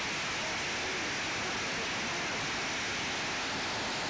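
Torrential rain mixed with hail pouring down onto the yard, a loud, steady rush of noise that pushes the microphone close to overload.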